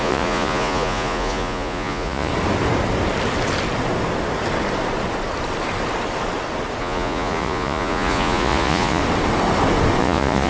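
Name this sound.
ocean water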